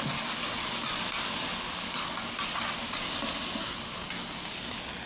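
Tomato puree and spices sizzling in a hot stainless steel sauté pan as they are stirred, a metal spoon scraping and clicking against the pan now and then.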